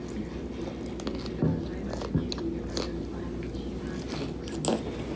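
A person biting into and chewing waffle fries smothered in melted vegan cheese, close to the microphone: a few soft wet smacks and mouth clicks, the loudest nearly two seconds in and just before five seconds, over a faint steady hum.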